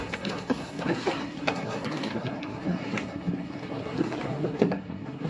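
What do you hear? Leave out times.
Small aluminium boat's outboard motor running at trolling speed.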